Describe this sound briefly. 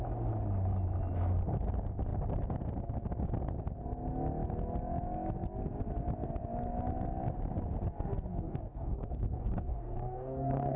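Honda S2000's four-cylinder engine revving hard on an autocross run, heard from the open cockpit: the pitch climbs again and again, drops at each gear change and falls away under braking.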